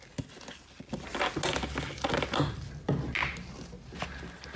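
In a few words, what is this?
sanding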